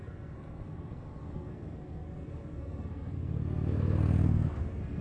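Harley-Davidson V-twin motorcycle engine running at road speed, with wind rush. It swells louder a little past halfway through and drops back sharply about a second later.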